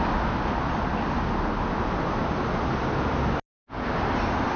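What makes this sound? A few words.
traffic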